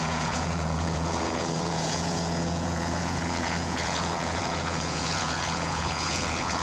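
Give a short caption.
Bell 206 JetRanger helicopter flying low and close, its two-bladed main rotor and turbine engine running steadily.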